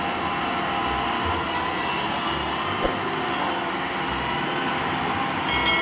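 Caterpillar single-drum soil compactor (road roller) running, its diesel engine and rolling drum making a steady heavy-machinery drone.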